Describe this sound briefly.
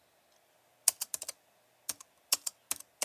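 Typing on a low-profile white keyboard: runs of quick, irregular key clicks with brief pauses between them.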